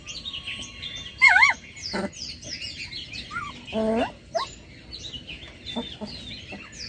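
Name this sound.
bird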